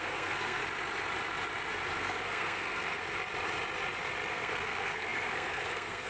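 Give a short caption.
Rear-mounted diesel engine of an intercity coach idling steadily with its engine bay open, belts and pulleys turning.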